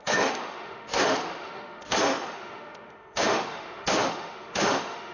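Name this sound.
pistol gunshots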